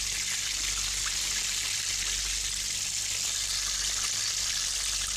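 Sliced bitter gourd sizzling steadily as it shallow-fries in hot oil, with a few faint pops.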